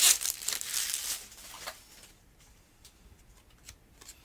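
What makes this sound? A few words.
card pack wrapper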